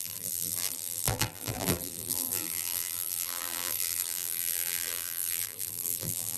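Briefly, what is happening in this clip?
Kitchen faucet spray running into a cast iron frying pan in a stainless steel sink, rinsing it as the pan fills and splashes.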